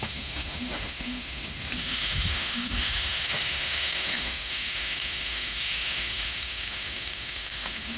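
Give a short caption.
Slices of meat sizzling in a cast iron skillet over a small wood fire, with sharp clicks of metal chopsticks against the pan as they are turned.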